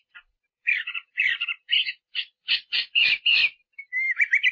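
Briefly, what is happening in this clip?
Parrots chirping and calling.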